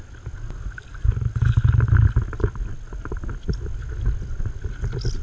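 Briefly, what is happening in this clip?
Water splashing and lapping against a paddle board as a hooked striped bass thrashes at the surface beside it, with scattered knocks and clicks from gear handled on the board.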